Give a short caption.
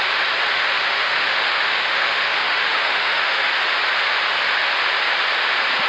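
Steady, even hiss of air rushing past the Airbus A350-1000 flight deck and of its air conditioning, heard inside the cockpit during the climb.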